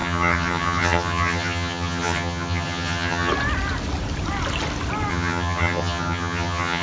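A distant flock of long-tailed ducks calling on open water: many faint, overlapping short calls, each rising and falling in pitch.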